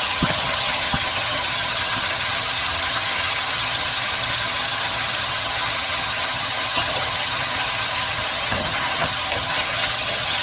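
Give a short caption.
Chopped onion and diced tomato sizzling in hot oil in a nonstick frying pan, with a wooden spatula stirring and scraping through them.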